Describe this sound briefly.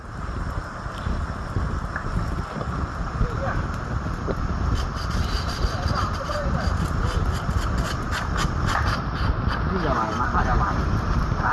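Steady rush of a shallow river over stones.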